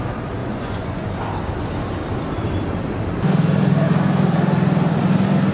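Background market noise, then about halfway through a loud, steady low motor hum starts abruptly and continues.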